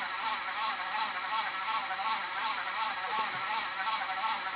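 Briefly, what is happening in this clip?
Multichannel peristaltic flow-dividing pump running slowly, at about 54 RPM, while it pumps a thick clay-wax emulsion: a steady machine whine that pulses evenly.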